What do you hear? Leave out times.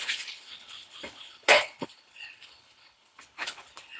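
Dishes being washed by hand in a plastic bucket of water.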